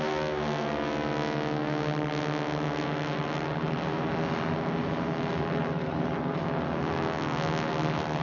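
A formation of North American Harvard trainers flying overhead. Their Pratt & Whitney R-1340 nine-cylinder radial engines and propellers make a loud, continuous roar, and the pitch drifts slowly as the formation moves. The Harvard's distinctive roar comes from its propeller tips exceeding the speed of sound.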